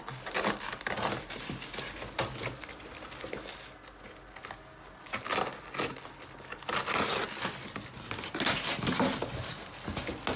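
Cardboard box and white foam packing being handled and pulled apart by hand: irregular rustling, crinkling and scraping, with a few sharper scrapes, the loudest about nine seconds in.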